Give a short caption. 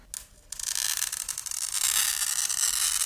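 A glass cutter scoring a sheet of glass.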